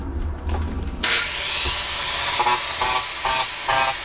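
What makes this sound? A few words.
power saw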